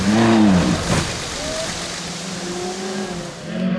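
Rally car engine passing close at speed on a gravel stage, its note rising and then falling as it goes by, with a hiss of tyres on gravel. Afterwards a second car's engine is heard more faintly, swelling again near the end.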